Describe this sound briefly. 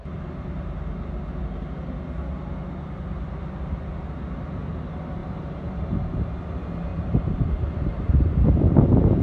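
Regional train hauled by a class 246 diesel-electric locomotive.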